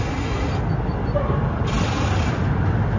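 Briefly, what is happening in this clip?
Intermodal freight train of pocket wagons loaded with semi-trailers and tank containers rolling past: a steady rumble and clatter of wheels on rails.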